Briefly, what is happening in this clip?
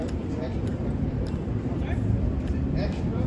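Outdoor background of people talking at a distance over a steady low rumble.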